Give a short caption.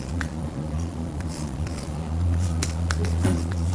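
Chalk writing on a blackboard: a string of short taps and scratches as the letters are written. A steady low hum runs underneath.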